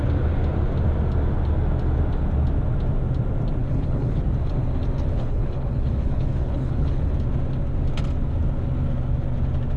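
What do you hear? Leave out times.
Heavy rigid truck's diesel engine running steadily at highway speed, heard from inside the cab with tyre and road noise, and a few faint clicks.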